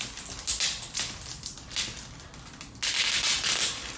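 Clear plastic bag crinkling as it is pulled and worked loose around a cardboard box: a few short crackles in the first two seconds, then a longer, louder crinkling about three seconds in that lasts nearly a second.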